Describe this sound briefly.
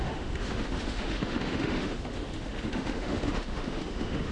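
Mountain bike descending a muddy trail at speed: tyres running over the dirt and the bike rattling over bumps in many sharp knocks, under steady wind noise on the microphone.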